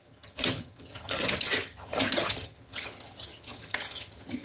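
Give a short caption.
Hands kneading and squeezing crunchy slime full of foam beads, making rapid crackling and popping.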